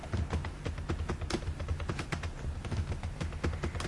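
Typing on a computer keyboard: a quick, irregular run of keystrokes as a password is entered and then re-entered. A low steady hum runs underneath.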